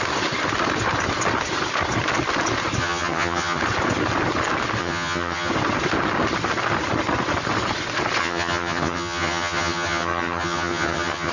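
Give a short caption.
An Indian Railways express passenger coach running at speed, heard from its open doorway: a steady rush of wind and rolling wheels on the rails, with rapid clattering throughout.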